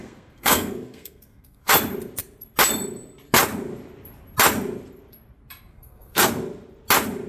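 Pistol fired eight times at an uneven pace of about one shot a second, most shots followed by the ring of steel plates being hit on a steel plate-rack/dueling-tree target.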